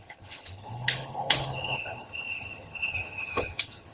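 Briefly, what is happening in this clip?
Steady high-pitched chorus of tropical forest insects.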